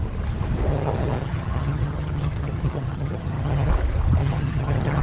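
Wind buffeting the microphone with a heavy uneven rumble, over small waves washing and splashing across a flat rock ledge at the water's edge.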